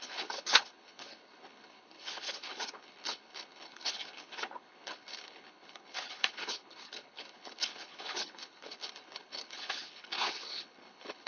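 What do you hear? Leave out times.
Pages of a paperback coloring book being turned by hand, one after another.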